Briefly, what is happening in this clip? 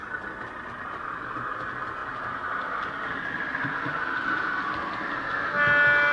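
Bachmann Class 101 diesel multiple unit model's DCC sound file, played through a small flat sugarcube speaker.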